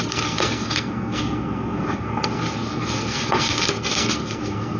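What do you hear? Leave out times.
A metal spoon scraping and clicking against a tray as slime is stirred.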